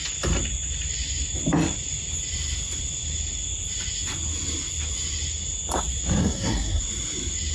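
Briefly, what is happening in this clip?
A few short light knocks and clunks as a wheel hub and hand tools are handled on a workbench.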